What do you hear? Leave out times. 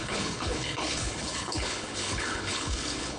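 A spatula scrapes and stirs peanuts, chana dal, dried red chillies and whole spices roasting in an aluminium kadai. There are irregular scraping strokes over a steady hiss.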